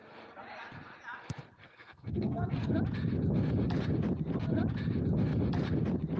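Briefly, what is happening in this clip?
Heavy wind buffeting and rumbling on a body-worn camera's microphone while the wearer runs.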